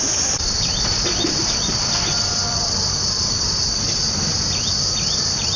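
Steady high-pitched insect chorus droning on, changing character abruptly just under half a second in. Twice, a run of three or four short swooping chirps sounds over it.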